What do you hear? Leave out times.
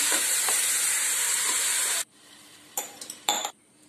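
Chicken pieces sizzling in hot oil and masala in a pressure cooker while being stirred with a spoon.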